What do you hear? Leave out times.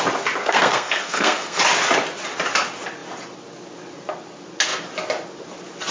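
Repeated scraping and rustling of a measuring cup scooping and levelling whole wheat flour.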